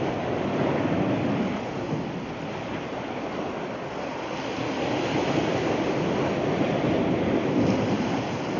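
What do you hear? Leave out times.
Ocean surf washing onto the shore, rising and falling in several surges.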